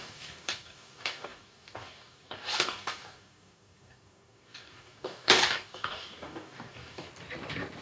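Front panel of a front-loading washing machine being handled and worked loose: scattered clicks and knocks, the loudest about five and a half seconds in.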